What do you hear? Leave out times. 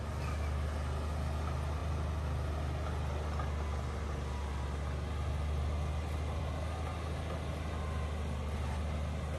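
LiuGong B160C crawler bulldozer's diesel engine running steadily under load as it pushes dirt, a deep steady hum with a fainter higher tone that wavers slowly in pitch.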